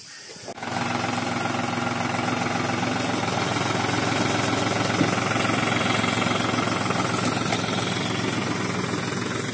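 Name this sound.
tractor engine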